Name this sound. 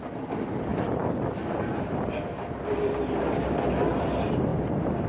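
diesel locomotive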